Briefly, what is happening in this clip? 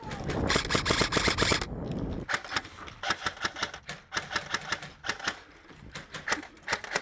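Airsoft electric guns firing on full auto in repeated bursts, each a rapid string of sharp shots.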